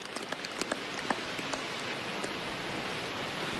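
Golf gallery applauding a holed putt. Separate claps at first merge into steady, slightly swelling applause.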